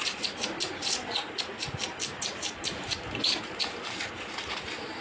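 Pet rabbits rummaging at a sack of flour: a fast, even run of small crisp clicks, about six a second, that stops about four seconds in.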